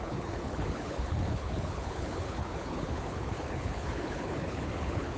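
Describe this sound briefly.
Ocean surf washing in steadily, with wind buffeting the microphone and adding a low rumble.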